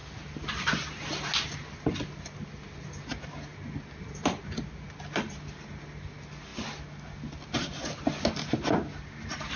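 Corrugated cardboard being handled: a display box's header card sliding and rubbing in its slot, with scattered taps and knocks, a quick cluster of them about seven and a half to eight and a half seconds in, and a longer scraping rub near the end.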